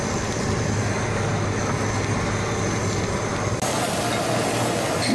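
Handheld butane blowtorch running with a steady hiss as it flame-sears slices of raw tuna, over a low hum. The hiss turns brighter about three and a half seconds in.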